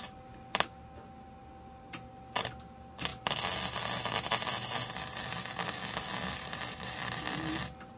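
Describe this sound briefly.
Arc welding tack welds on a rusty steel tub.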